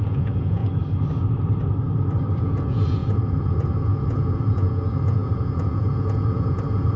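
Diesel air heater running steadily on its lowest setting, a low steady rumble from its burner and fan. From about three and a half seconds in its fuel pump ticks faintly, about twice a second.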